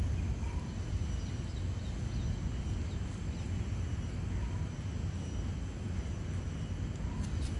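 Steady low outdoor rumble, with a faint short chirp every few seconds and a couple of light clicks near the end.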